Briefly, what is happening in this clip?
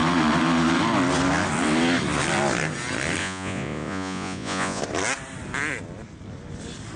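Several motocross bikes racing past on a dirt track, their engines revving up and down as the riders accelerate through a bend.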